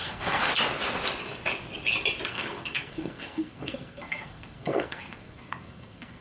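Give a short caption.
Close-miked eating sounds: many small clicks of a spoon and food against the tray and wet mouth clicks while chewing.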